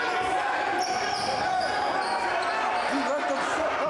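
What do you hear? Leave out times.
Game sound in an echoing gym: a basketball dribbled on the hardwood court, sneakers squeaking, and players and spectators calling out.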